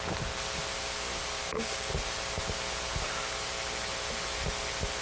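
Steady hum and hiss of an amplified sound system with a few scattered faint knocks and clicks, the loudest about one and a half seconds in.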